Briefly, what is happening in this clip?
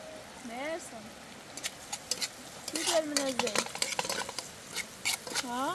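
A spoon stirring and scraping food frying in a large aluminium pot over a portable gas burner, with irregular clicks against the pot and sizzling throughout.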